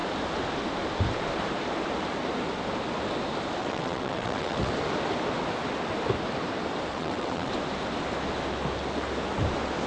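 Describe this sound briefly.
Steady rush of river whitewater surging around a canoe held surfing on a standing wave, with a few brief low thumps through it.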